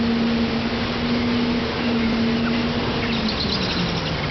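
A flying insect, bee- or fly-sized, buzzing steadily close by, its pitch dropping slightly about three and a half seconds in. A brief crisp crackling near the same moment fits the tortoise biting into lettuce leaves.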